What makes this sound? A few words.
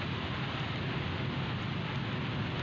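ambient noise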